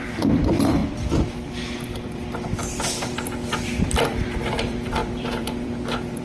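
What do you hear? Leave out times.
Clicks and knocks of a plastic connector cap being handled against a portable welding machine's cable terminal, over a steady low hum.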